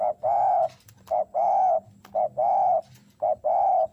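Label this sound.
dove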